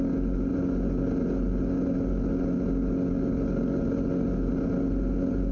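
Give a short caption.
Aerobatic plane's propeller engine running steadily at high power, heard from inside the cockpit, its pitch shifting only slightly through the manoeuvres.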